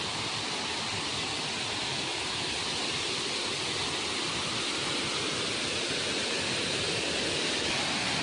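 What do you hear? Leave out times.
Waterfall in spate, heavy muddy water pouring and crashing over rock boulders in a steady rush of noise.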